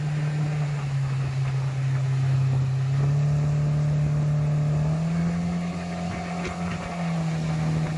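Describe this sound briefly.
Mercury 80 Jet outboard (a 115 hp four-stroke) pushing a Solar 555 Super Jet jet boat as it accelerates onto the plane.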